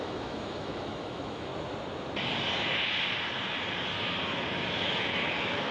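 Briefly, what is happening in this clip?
Jet airliner engines running as an aircraft taxis: a steady rush with a faint whine.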